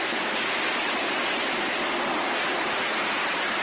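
Steady, loud rushing hiss of noise, even throughout, with no distinct shots or voices: the noisy sound track of old archival television footage.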